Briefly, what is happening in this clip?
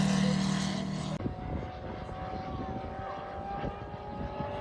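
Radio-controlled model aircraft flying two low passes.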